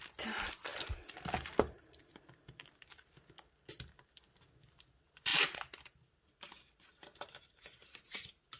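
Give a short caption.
Clear plastic shrink-wrap being torn open and crinkled by hand, in several spells of rustling with scattered handling clicks between them.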